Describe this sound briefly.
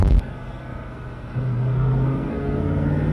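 Koenigsegg Agera's twin-turbo V8 at full throttle, its pitch climbing hard through the gears.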